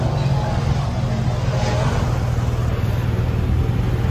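An engine running steadily, a low, even rumble.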